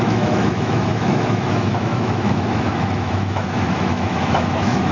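Open-wheel dirt-track race car engines running at low speed as the cars roll slowly round the track, a steady drone of several engine pitches mixed together.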